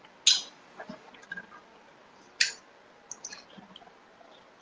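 Two sharp clicks about two seconds apart, with a few faint ticks between them, over quiet room tone.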